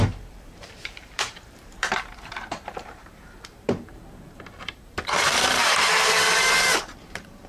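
A few sharp knocks and clicks of handling, then a cordless drill-driver runs in one steady burst of under two seconds, about two-thirds of the way in, turning out a screw from the drive enclosure's cover.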